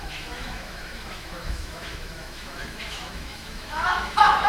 Yesler Way, Seattle, WA, USA - Old Department Store (Underground Tour 1)
Ruins of Dept. Store (south-east corner of space). Sound from water within a five-inch pipe and pump, leading upward into existing business, becomes apparent as tour group leaves. "Bill Speidel's Underground Tour" with tour guide Patti A. Stereo mic (Audio-Technica, AT-822), recorded via Sony MD (MZ-NF810).